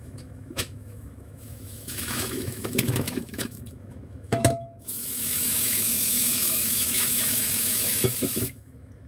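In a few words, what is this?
kitchen tap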